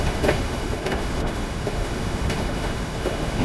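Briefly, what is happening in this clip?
A lock pick raking and working the pins of a lock under a tension wrench: faint, irregular small metal clicks and scrapes.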